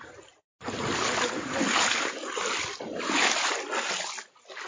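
Shallow stream water rushing and splashing over mossy rock, heard close up. It swells and fades a few times and cuts out briefly about half a second in.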